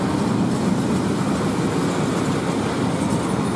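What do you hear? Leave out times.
Freight train passing through a station behind an electric locomotive.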